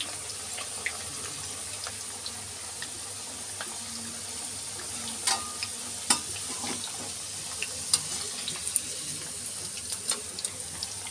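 Potato wedges deep-frying in hot oil on a high flame: a steady sizzling hiss with scattered sharp crackles and pops as a wire mesh skimmer lifts the half-fried wedges out.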